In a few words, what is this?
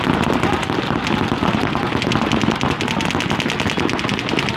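paintball marker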